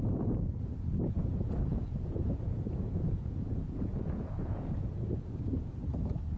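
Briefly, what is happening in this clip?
Wind buffeting the action camera's microphone on open water: a loud, low rumble that swells and drops in irregular gusts.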